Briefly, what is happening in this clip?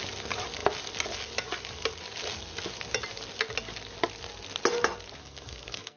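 Sweet preserved turnip and scrambled egg sizzling in a black non-stick wok, with a spatula scraping and clacking against the pan many times.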